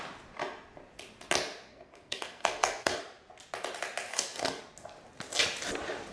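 Gift tissue paper and wrapping crinkling and rustling in quick, irregular crackles as a present is unwrapped and a small box is handled.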